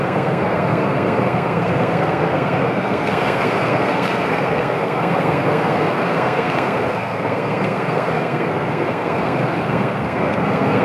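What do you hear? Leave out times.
Steady wash of choppy, wind-whipped sea waves, with wind blowing.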